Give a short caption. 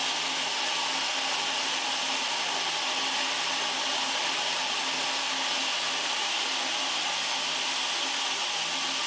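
High-speed drying mixer running: the electric motor's steady hum and whine with a constant hiss of material whirling in the drum.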